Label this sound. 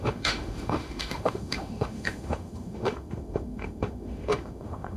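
chewing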